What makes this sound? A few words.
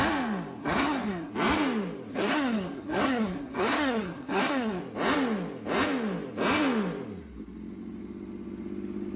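motorcycle engine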